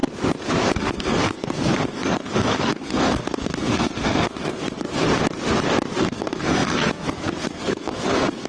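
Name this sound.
fireworks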